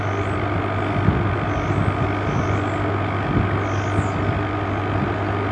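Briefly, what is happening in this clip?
A DIY hot-tub heat pump using R290 refrigerant runs with a steady compressor and fan hum. Faint irregular gurgles sound over it: the bubbling the owner links to the compressor's suction accumulator filling up with refrigerant.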